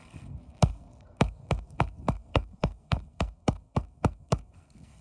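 Hand hammer driving a roofing nail into an asphalt shingle: about thirteen quick, evenly spaced strikes, starting about a second in and stopping near the end.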